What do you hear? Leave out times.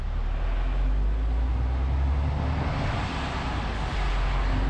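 Articulated lorry's diesel engine running at low speed during slow manoeuvring: a steady low rumble.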